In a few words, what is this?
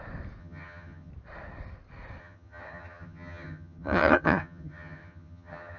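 breathing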